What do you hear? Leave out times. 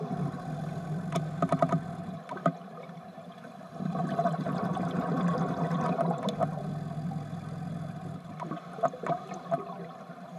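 Scuba breathing heard underwater.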